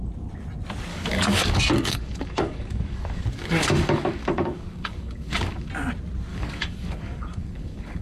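Freshly landed sturgeon thrashing on a boat deck: two bursts of slapping and thumping, about one and a half and three and a half seconds in, with lighter knocks in between.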